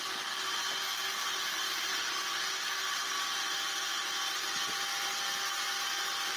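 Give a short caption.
Sawmill band saw running steadily, with a constant hum and whine, while timber is sawn into planks.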